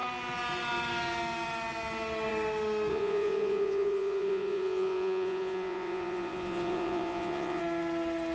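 Pole-mounted outdoor warning siren sounding the 6:00 evening whistle, a daily time signal: one long, loud tone whose pitch slowly falls.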